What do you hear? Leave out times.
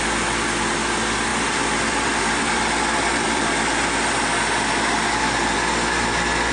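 Windsor Versamatic commercial upright vacuum cleaner running steadily as it is pushed over a rug, a constant motor tone over rushing air.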